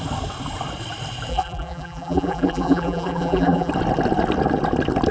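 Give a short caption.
Scuba diver breathing through a regulator underwater.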